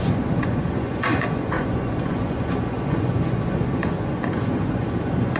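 Light taps and rubbing as cooked potato flatbreads are laid by hand on a stack on a plate, with one sharper tap about a second in and a few fainter ones after.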